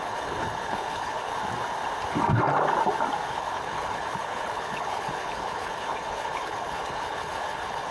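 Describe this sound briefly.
Water sounds on a freediving dive.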